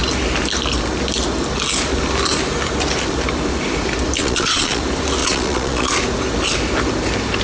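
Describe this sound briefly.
A person chewing truffle French fries.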